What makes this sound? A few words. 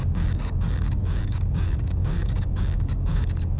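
fishing reel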